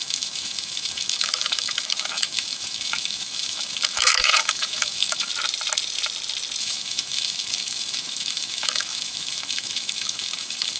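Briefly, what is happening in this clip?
Underwater ambience picked up by a submerged camera.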